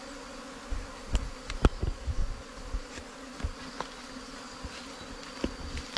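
A swarm of honey bees buzzing steadily around their dug-out underground nest and the hive box set at its mouth, with several sharp clicks, the loudest about one and a half seconds in.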